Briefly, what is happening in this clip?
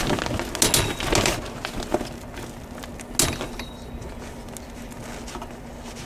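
Scattered clicks and knocks of objects being handled on a table.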